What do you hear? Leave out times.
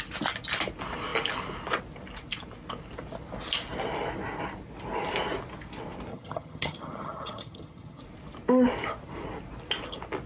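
A person chewing and biting chocolate-dipped strawberries, the chocolate shell crunching, in a string of separate mouthfuls with small clicks between them.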